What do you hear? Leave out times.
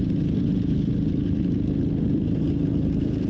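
Yamaha Warrior 350 quad's single-cylinder four-stroke engine running at a steady pace while the quad is ridden along a rough dirt trail. The engine note holds nearly even in pitch throughout.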